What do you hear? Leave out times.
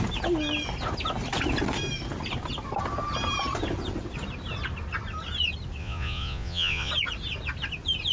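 Chickens flapping their wings as they jump out of the coop door onto a wooden ramp.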